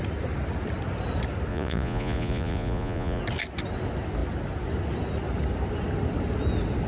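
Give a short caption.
Shallow creek water running steadily over a stony riffle.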